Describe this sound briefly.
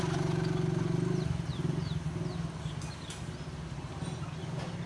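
A motor vehicle's engine runs steadily close by as a low hum.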